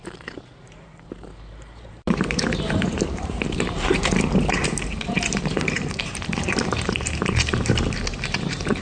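A cat chewing and biting on a piece of meat: a run of quick, wet clicks and smacks, faint at first and much louder from about two seconds in.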